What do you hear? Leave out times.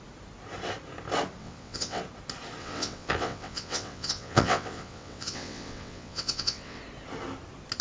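Typing and clicking on a laptop keyboard: faint, irregular key taps.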